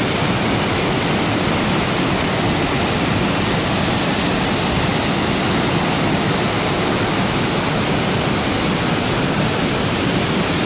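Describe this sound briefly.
Burney Falls: the main cascade and the many smaller streams from the cliff face pour into the pool with a loud, steady rush of water.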